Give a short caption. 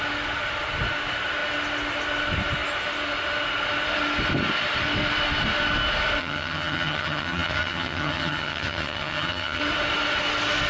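Boeing 747-400 jet engines running at low thrust as the freighter taxis, a steady whine with a few constant tones. Gusts of wind rumble on the microphone.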